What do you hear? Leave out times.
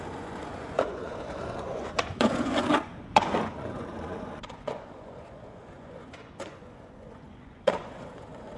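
Skateboard wheels rolling on asphalt, broken by repeated sharp tail pops and landing smacks of the board.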